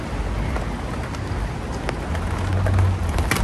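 Steady rain falling, an even hiss with a few sharp ticks in the second half.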